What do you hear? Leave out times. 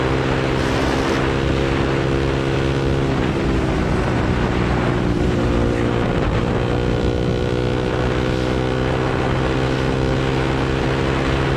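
Bajaj Pulsar NS single-cylinder engine with a very loud exhaust, running steadily at road speed under the rider.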